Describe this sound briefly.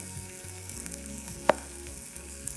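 Chicken frying in hot oil, a steady sizzle.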